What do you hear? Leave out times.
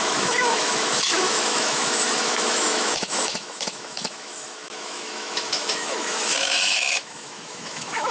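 Workshop sounds.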